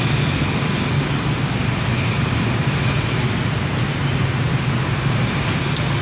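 Steady low rumble of outdoor background noise with a faint hiss above it, unchanging throughout.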